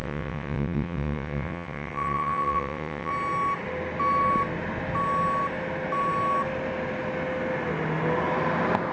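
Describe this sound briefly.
Construction machinery engines running steadily at a roadside asphalt patch job.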